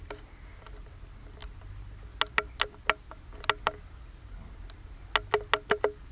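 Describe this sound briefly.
Charcoal fire burning in a kettle grill, crackling with sharp pops that come in two short clusters of about five or six, over a steady low background hum.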